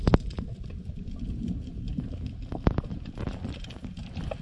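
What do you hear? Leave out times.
Underwater ambience heard through a submerged camera.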